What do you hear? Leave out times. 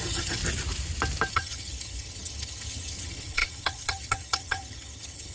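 Diced potatoes sizzling on a stone slab heated over a wood fire, stirred and scraped with a wooden spatula. A quick run of about six sharp knocks.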